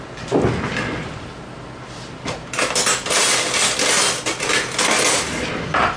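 Kitchen clatter of dishes, pans and utensils being handled: a thump about half a second in, a run of scraping and clattering for a few seconds, then two sharp knocks near the end.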